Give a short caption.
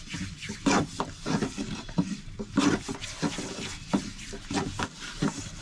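Long thin wooden rolling pin rolling and knocking on a wooden board as flatbread dough is rolled out thin, giving irregular clicks and knocks throughout.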